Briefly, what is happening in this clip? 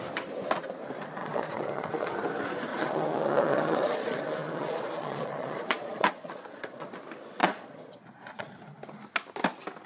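Skateboard wheels rolling over rough concrete, with sharp clacks of the board popping, hitting ledges and landing.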